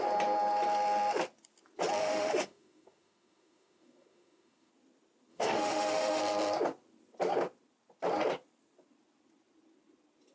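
Stepper motors of a home-built CNC machine driving its axes in five separate moves, each a steady whine of several tones. The first and third moves last over a second, the second is shorter and the last two are brief, with quiet pauses between them.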